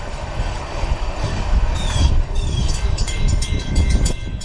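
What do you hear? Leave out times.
Florida East Coast Railway freight train of tank cars rolling through a grade crossing.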